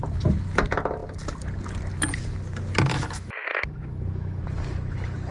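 Boat engine running with a steady low drone, overlaid by scattered clicks and rattles of fishing tackle being handled. The sound cuts out briefly a little past halfway.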